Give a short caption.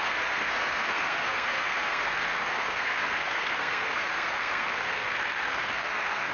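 Large arena crowd applauding, a dense steady applause that slowly fades.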